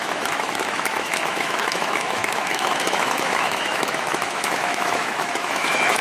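A large arena audience applauding steadily, with a few brief high calls or whistles rising from the crowd.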